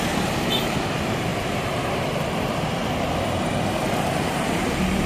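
Steady highway traffic noise from cars, trucks and motorcycles passing, with a low engine hum rising near the end.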